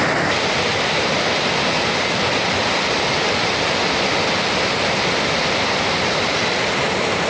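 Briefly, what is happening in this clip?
Snow-fed mountain creek rushing and cascading over rocks, a steady rush of water.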